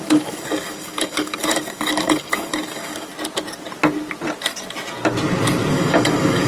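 Small plastic-and-metal clicks and taps of wires being handled and a wire terminal being fitted onto a toggle switch's terminal. About five seconds in, a steady background hum starts.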